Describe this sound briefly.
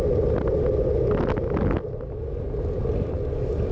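Steady wind rush and road rumble on a handlebar-mounted camera riding a bicycle along smooth pavement.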